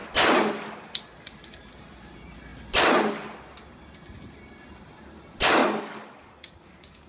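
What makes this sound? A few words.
pistol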